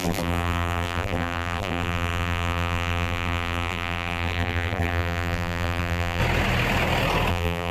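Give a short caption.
Pickup truck engine running under load as it backs and manoeuvres a heavy car-hauler trailer.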